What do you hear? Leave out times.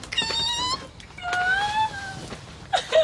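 Three high-pitched, drawn-out wailing cries.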